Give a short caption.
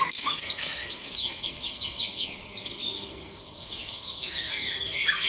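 Thrush nightingale singing.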